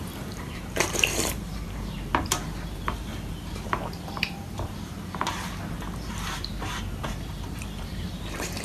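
A hand mixing runny lentil dal in a steel plate: irregular wet squelches and small splashes of liquid, with light clicks of fingers against the metal.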